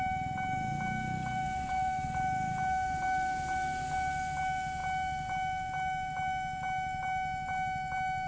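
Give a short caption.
Railway level-crossing warning bell sounding steadily with a fast, even beat over a low rumble of traffic.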